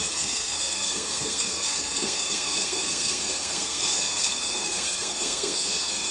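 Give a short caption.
Water jetting from a hose spray nozzle onto the fins of a wall-mounted air conditioner's indoor unit: a steady hiss.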